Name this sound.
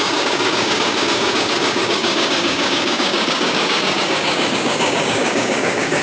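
steam locomotive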